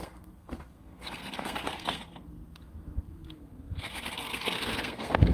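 Toy RC monster truck's small electric motor whining while its tyres crunch over loose pebbles in two spells; one loud thump about five seconds in.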